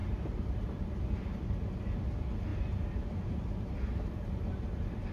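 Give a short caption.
Vehicle engine idling steadily, a constant low rumble heard from inside the cab.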